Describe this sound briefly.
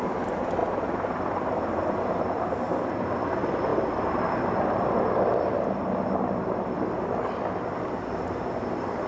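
Sikorsky S-64 Skycrane heavy-lift helicopter flying with a slung load: a steady, continuous rotor and twin-turbine drone, with a faint high whine above it.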